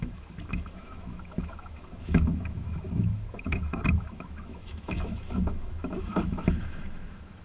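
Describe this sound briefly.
Small waves slapping and knocking against a small wooden sailboat's hull under way.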